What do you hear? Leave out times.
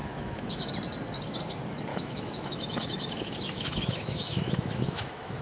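Small birds singing in quick, high chirping phrases over steady outdoor noise, with a few faint knocks.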